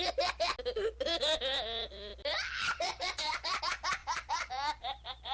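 Young boys laughing hard: high, breathless peals of laughter in quick succession that tail off near the end.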